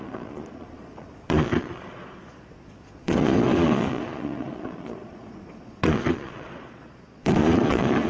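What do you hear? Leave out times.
Flashing Fireworks 'Crazy Aces' firework cake firing shot after shot into the air.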